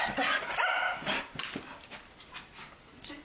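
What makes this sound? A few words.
dog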